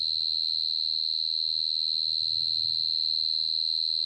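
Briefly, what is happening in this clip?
Short-tailed cricket (dế cơm) calling close by in one loud, steady, high trill, the call a male gives from the mouth of its burrow at night.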